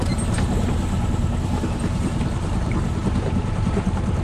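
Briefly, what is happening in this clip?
Sailboat's inboard engine running steadily with a low, even drone.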